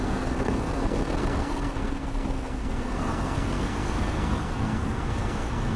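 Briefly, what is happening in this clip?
KTM Duke 390's single-cylinder engine running at road speed, with wind rumbling on the microphone.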